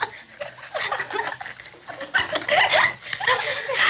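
Men laughing and snickering in short bursts, with a few indistinct words mixed in; the laughter thickens in the second half.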